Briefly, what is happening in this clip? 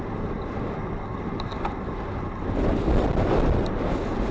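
Wind and road noise on a road bicycle's action camera at riding speed. It swells loudly several times as motor vehicles pass.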